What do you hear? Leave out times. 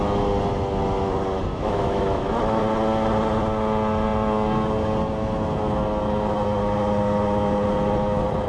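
Two-stroke 50cc engine of a Derbi Senda Xtreme supermoto with a Voca Rookie expansion-chamber exhaust, ridden under throttle. The revs hold fairly steady, with short breaks at gear changes.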